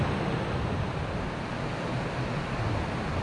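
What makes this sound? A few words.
stream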